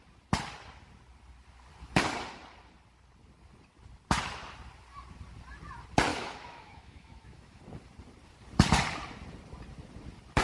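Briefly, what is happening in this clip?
Consumer firework cake, the Red Giant, firing a string of aerial shells.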